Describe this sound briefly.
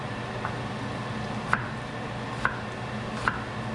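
Knife chopping on a cutting board.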